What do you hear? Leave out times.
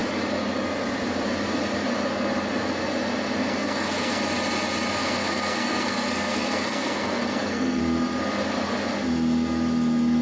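A Eureka commercial upright vacuum cleaner running on carpet, its motor humming steadily and wavering in pitch as it is pushed back and forth.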